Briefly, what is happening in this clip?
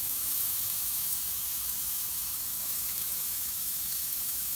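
Thin New York strip steaks sizzling on hot gas-grill grates: a steady crackling hiss, with a low steady rumble underneath.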